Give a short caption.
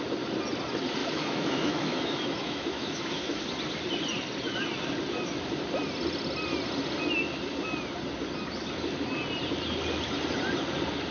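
Steady rushing background noise with many short bird chirps and twitters scattered throughout.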